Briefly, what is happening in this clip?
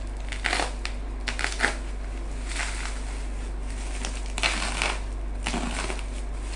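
Bubble-wrap packaging crinkling and rustling in irregular bursts as it is slit with a box-cutter and pulled open by hand, with a few sharper crackles.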